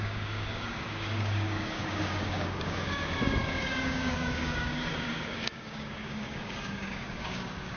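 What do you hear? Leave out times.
Fire engine driving past without its siren.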